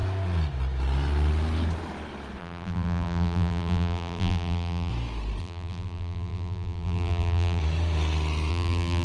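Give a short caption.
Sonalika compact tractor's diesel engine revving hard under load.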